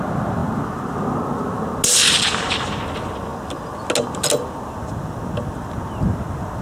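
A single shot from a moderated CZ .17 HMR rimfire bolt-action rifle, one sharp crack with a brief ringing tail. About two seconds later come two quick metallic clicks as the bolt is worked to chamber the next round.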